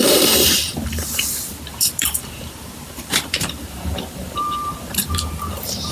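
A person eating Domino's veggie pizza: a bite and chewing, with a louder rustling crunch about half a second in and a few small clicks after it.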